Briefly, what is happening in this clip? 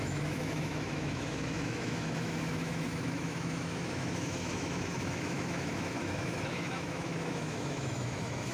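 Heavy diesel machinery running steadily: the engines of the excavators and crawler bulldozers working coal on a barge.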